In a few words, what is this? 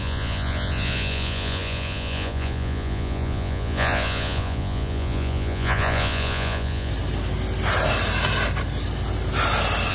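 carpet extractor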